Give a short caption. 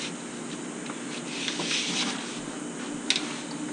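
A paintbrush being rinsed in a glass jar of water: a few light clicks of the brush against the glass and a brief rustle, over a steady low room hum.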